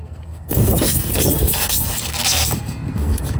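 Utility knife slicing through foam insulation board, a scratchy crackling scrape with small clicks that starts about half a second in, over a low steady hum.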